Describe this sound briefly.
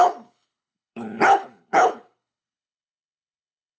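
A Labrador barking in quick runs of two to five sharp barks.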